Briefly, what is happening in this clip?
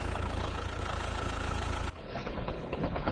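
Tractor engine running steadily.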